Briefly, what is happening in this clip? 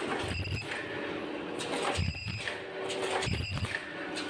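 Fully automatic surgical face-mask machine running.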